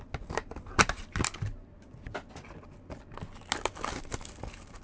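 Crinkling, rustling and tapping of a cardboard trading-card hobby box and its packaging handled in gloved hands while it is being opened, with a sharp knock about a second in and a denser burst of crinkling near the end.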